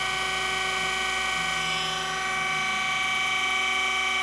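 Surface grinder spindle and ATCO motorized electric centers running with a steady whine of several tones, while the grinding wheel takes a light pass over a hardened steel drill bushing. The bushing is not yet cleaned up all the way round, so the wheel is not cutting the whole circumference. The sound dips slightly about two seconds in, then a higher tone comes up.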